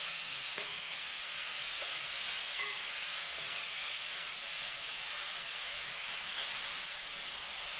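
Sliced onions with garlic, ginger, green chillies and curry leaves sizzling steadily in hot coconut oil in a pan, with a few faint small pops: the onions are salted and sautéing until soft.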